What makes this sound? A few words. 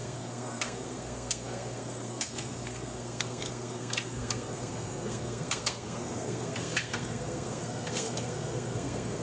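tongs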